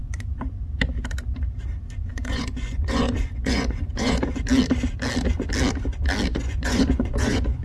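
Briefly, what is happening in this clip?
Hand ratchet wrench being worked in quick back-and-forth strokes to tighten a fitting on a power steering pump.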